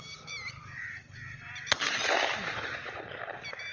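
A single shotgun shot from a Pakistani-made shotgun, a sharp crack about two seconds in followed by a second of rumbling echo that dies away. Small birds chirp briefly near the start and again near the end.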